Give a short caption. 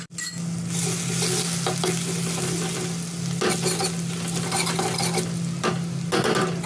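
Spices and ginger-garlic paste sizzling in hot oil in a kadhai, with a steel ladle stirring and scraping against the pan in several spells of quick strokes. A steady low hum runs underneath.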